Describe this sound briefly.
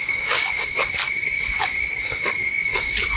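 Steady, faint chorus of night insects at two pitches, like crickets, with irregular soft clicks and smacks of someone chewing and picking at food with his hand close by.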